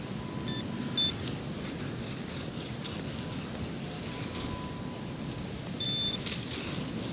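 Gale-force wind buffeting the camera microphone, a steady low rumble. Short high beeps from a metal-detecting pinpointer cut through twice about half a second in and once, longer, about five and a half seconds in.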